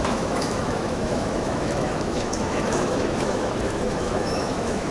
Sants Estació interior
Inside the hall of the train station. Lots of people uses this station for regional, national and international journeys everyday.